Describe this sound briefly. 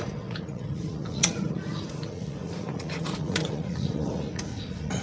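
A handful of short, sharp clicks and knocks from hands and tools working on the engine around the intake manifold, spread unevenly over a steady low background hum.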